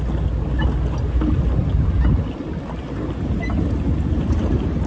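Wind rumbling on the microphone over water moving around a pedal boat on a river, with a few faint, short high chirps.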